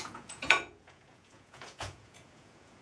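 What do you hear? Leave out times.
Metal clinks and knocks as an Allen key and steel machine parts are handled.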